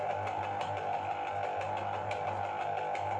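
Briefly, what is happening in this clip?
Press-activated electric citrus juicer running as an orange half is pushed down onto its spinning reamer cone: a steady motor hum with a fast clicking rattle over it, a little noisy.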